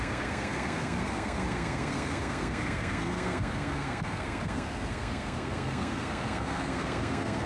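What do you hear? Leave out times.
City road traffic noise, a steady wash of passing cars.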